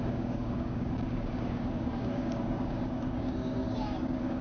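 Leyland Lynx Mk2 bus's Cummins L10 diesel engine running steadily under way, heard inside the saloon as a constant drone with a strong low hum. A small child gives a brief high squeal about four seconds in.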